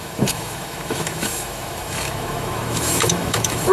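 Low, steady hum of a car's engine and cabin while waiting at a traffic light. Light clicks and knocks come more often in the last second.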